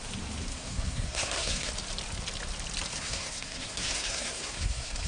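Steady rain, with rainwater runoff from the roof pouring and splashing into the bowl-shaped lid of a rain barrel. The splashing grows louder about a second in and surges again later.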